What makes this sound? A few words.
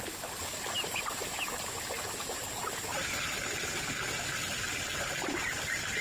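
chicks, water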